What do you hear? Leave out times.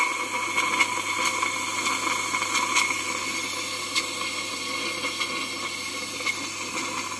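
Steady hiss from a valve on a Minnie model traction engine.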